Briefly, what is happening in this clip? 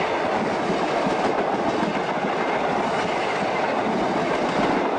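Hitachi stainless-steel electric suburban train approaching and passing close by at speed, its wheels clicking over the rail joints.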